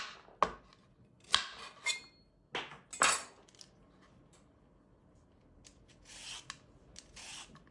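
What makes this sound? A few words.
vegetable peeler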